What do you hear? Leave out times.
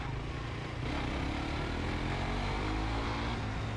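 Suzuki GSX-R sportbike engine running under way, heard from the rider's seat, its revs rising and falling again and again as it accelerates and slows.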